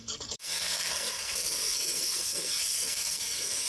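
A few short clicks and knocks at the wood fire, then sliced onions frying in oil in a steel wok: a steady, loud sizzle.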